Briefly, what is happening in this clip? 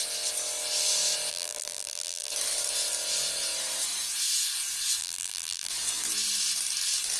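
Gas welding torch flame hissing steadily while it welds up a leaking hole around the gear-shift shaft in a motorcycle engine side cover.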